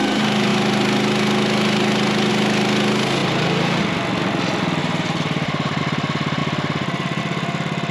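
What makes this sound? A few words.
sawmill engine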